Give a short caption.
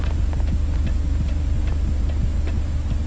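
A clock ticking steadily in a quiet room over the steady low hum of an old film soundtrack.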